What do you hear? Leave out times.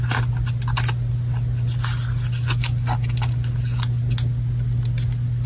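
Small sheet of origami paper being folded and creased by hand.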